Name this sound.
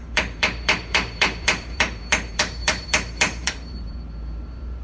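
hammer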